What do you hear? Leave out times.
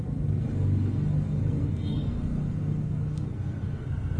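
A low, steady motor rumble.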